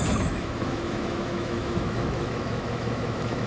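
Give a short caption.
Front-load garbage truck (Wittke Starlight body on a CCC LET2 chassis) working.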